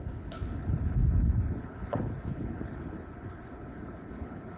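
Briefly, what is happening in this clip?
Kitchen knife cutting tomatoes on a wooden cutting board.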